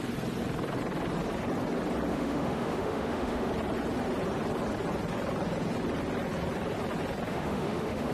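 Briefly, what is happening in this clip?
HAL Dhruv helicopter hovering close overhead: steady, loud rotor and turbine noise that does not let up.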